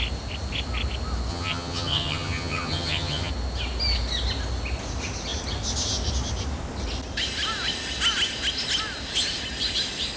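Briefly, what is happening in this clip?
Forest birds calling: short chirps and whistles over a steady high thin tone.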